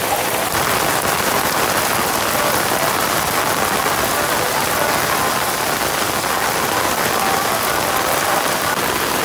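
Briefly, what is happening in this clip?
Heavy rain falling steadily, splashing on wet paved ground and puddles.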